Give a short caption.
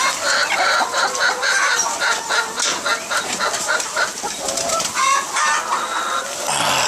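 Many hens clucking and calling at once.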